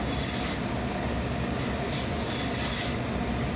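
Hose-fed tailor's steam iron pressing a folded suit-jacket hem, giving short hissing bursts of steam: a longer one at the start, then three short ones about one and a half to three seconds in. A steady low hum lies underneath.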